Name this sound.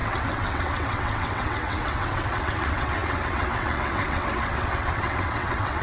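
crawler engine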